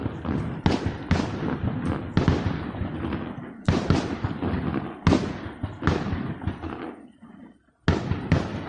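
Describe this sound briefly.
Aerial fireworks display: a rapid, continuous series of shell bursts, sharp bangs each trailing off into a rumbling tail.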